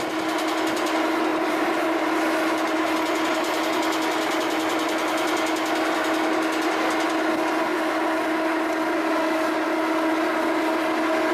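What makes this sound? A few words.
ferry engine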